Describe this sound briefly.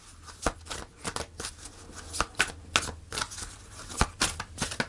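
Oracle card deck being shuffled by hand: a continuous run of irregular soft clicks and flicks as the cards slide against each other, over a low steady hum.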